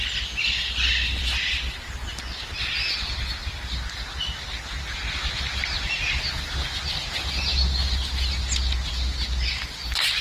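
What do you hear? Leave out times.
Small songbirds chirping and singing in many short, high calls, over a steady low rumble.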